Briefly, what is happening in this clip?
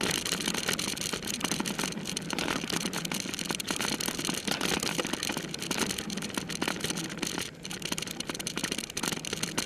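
Bicycle ridden fast over a bumpy dirt trail: constant tyre and wind rush, broken by rapid rattles and clicks as the bike and its camera mount jolt over the ground.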